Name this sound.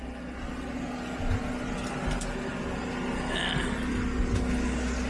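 engine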